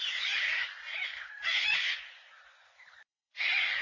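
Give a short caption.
Gang-gang cockatoo calling over and over, the calls running together into near-continuous stretches at times.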